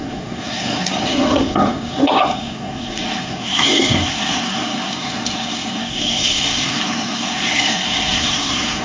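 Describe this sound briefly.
Servo motors of a 3D-printed robot arm whirring in short spells as the arm moves, with sharp knocks and clicks as its rigid plastic finger strikes and catches a cabinet door handle and pulls the door open. A faint low hum sits underneath.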